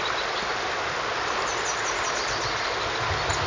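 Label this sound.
river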